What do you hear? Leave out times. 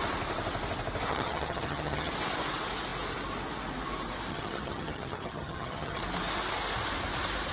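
Self-loading concrete mixer truck's engine running steadily.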